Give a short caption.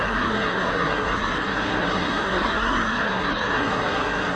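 Dirt bike engine running steadily under way over a steady rushing noise.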